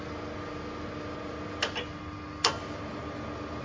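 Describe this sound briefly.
Amada guillotine shear running: a steady motor hum.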